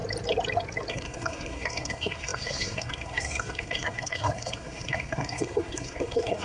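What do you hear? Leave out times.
Aquarium water trickling and bubbling, with a steady stream of tiny drips and pops.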